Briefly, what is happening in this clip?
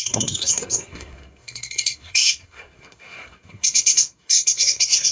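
Fischer's lovebirds calling in shrill bursts of rapid chirps, over and over with short pauses, along with the flapping of wings as birds fly.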